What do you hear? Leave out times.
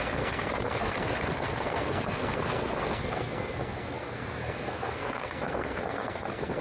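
Speedboat outboard motor running at speed, with water rushing from the hull and wake and heavy wind buffeting the microphone.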